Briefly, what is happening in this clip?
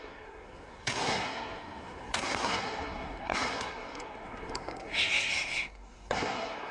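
Shotgun shots during a driven pheasant drive.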